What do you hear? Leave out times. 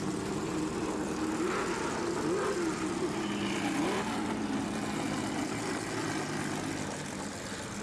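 Racing car engines running, blipped up and down a few times so the engine pitch rises and falls, over a steady background of engine noise.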